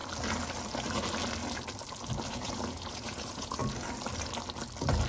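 A wooden spoon stirring a simmering chicken-and-chickpea curry in a metal pot: wet sloshing and bubbling of the thick gravy, with two soft thumps, one about halfway and one near the end.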